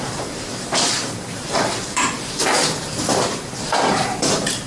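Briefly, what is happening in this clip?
Oil painting brush working paint on the canvas and palette: a run of short, irregular scrubbing and tapping strokes, some sharper than others.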